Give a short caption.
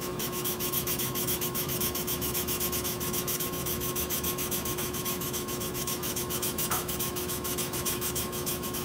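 Felt-tip marker scribbling on paper in quick back-and-forth strokes, colouring in, faint.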